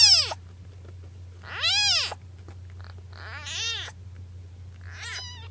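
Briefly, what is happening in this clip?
Five-day-old kittens mewing.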